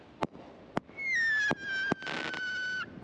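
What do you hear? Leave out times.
A 200 g Fireworks Complex 'God's Angel' firework cake firing.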